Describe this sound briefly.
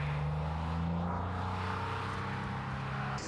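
Porsche 911 (993) Targa's air-cooled flat-six engine under way, its pitch climbing as it accelerates and dropping as it slows, in several shots joined by abrupt cuts.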